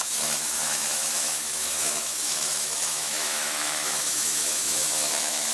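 High-pressure washer running steadily, its water jet hissing against wood as it strips the bark off a tree root, over the even hum of the pump motor. A short click comes just after the start.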